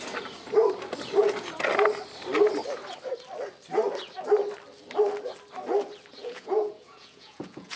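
A dog barking repeatedly in an even rhythm of about two barks a second, pausing near the end.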